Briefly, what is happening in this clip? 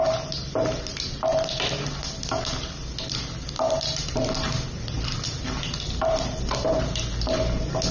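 A spatula stirring chana dal, urad dal and peanuts frying in a little oil in a nonstick pan.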